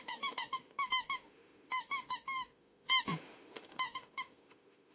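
Squeaky dog toy squeaked over and over as a dog bites down on it, in quick runs of five or six short, high squeaks that stop about four and a half seconds in. A brief rustle comes a little past halfway.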